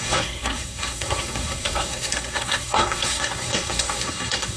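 Wooden spatula stirring and breaking up rice in a nonstick frying pan while stir-frying: soft scraping with irregular taps and knocks of the spatula on the pan, the loudest about three seconds in.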